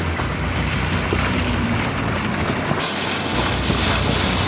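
Wind buffeting the microphone over the rush of water from an inflatable dinghy's hull and wake, with no motor sound from its Torqeedo electric outboard. The water hiss gets brighter about three seconds in.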